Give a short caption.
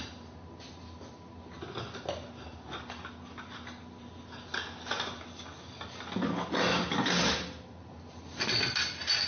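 Dismantled light-fixture parts clattering and clinking as they are dropped and shuffled into a plastic drum.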